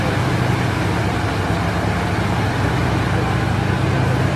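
Off-road truck's engine running hard at a steady pitch as the truck pushes through deep mud and water, with a steady hiss of churned mud and spray over it.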